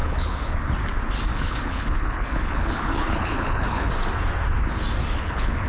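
Small birds chirping, many short falling calls in quick succession, over a steady low rumble, with a few faint clicks.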